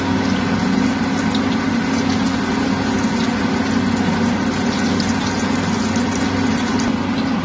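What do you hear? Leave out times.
A steady machine hum with several level tones, the loudest sound, over scattered faint crackles of chicken pieces frying in hot oil in an iron wok.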